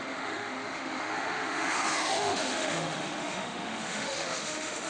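Short-track stock cars racing on an asphalt oval, engines running hard. One car passes close about two seconds in, its engine pitch falling as it goes by.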